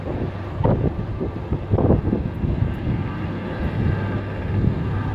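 Icelandic Coast Guard Super Puma helicopter in flight: a steady low rotor hum with a thin turbine whine above it, broken by a few rushes of wind on the microphone.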